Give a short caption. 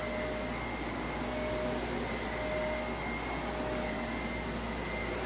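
Shark Navigator upright vacuum running steadily over a shag rug: a constant motor whine and suction roar, with a few faint crackles of grit going up the nozzle.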